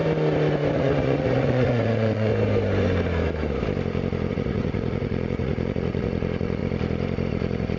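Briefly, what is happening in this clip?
2018 Yamaha YZF-R6's inline-four engine through a Yoshimura full exhaust system, under way: revs climb.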